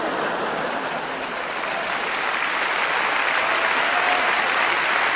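Live audience applauding: a steady wash of clapping that grows slightly louder over the seconds.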